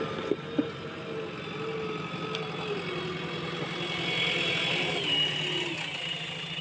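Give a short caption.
JCB backhoe loader's diesel engine running, its pitch rising and falling as it works.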